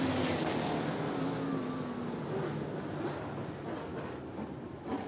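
Dirt-track race car engines running at a distance, slowly fading as the cars move away down the track, with a short click just under half a second in.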